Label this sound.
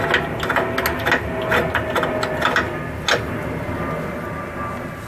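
bolt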